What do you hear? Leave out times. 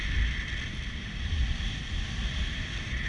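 Skis sliding and scraping over packed, groomed snow, with wind rumbling on the microphone.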